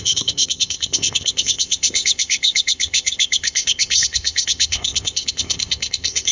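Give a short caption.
Masked lovebird giving a long, unbroken ngekek.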